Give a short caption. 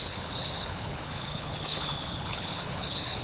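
Canada geese honking.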